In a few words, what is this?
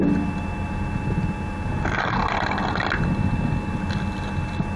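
log splitter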